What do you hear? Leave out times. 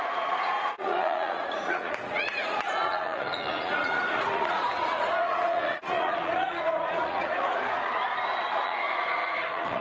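Basketball game sound in a gymnasium: crowd voices and a ball bouncing on the hardwood.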